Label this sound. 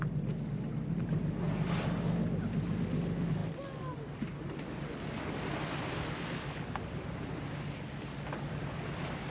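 boat engine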